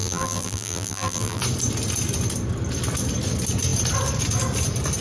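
Kittens' paws and claws pattering and skittering on a tile floor and cardboard scratcher during play, several quick light taps a second, over a steady low hum.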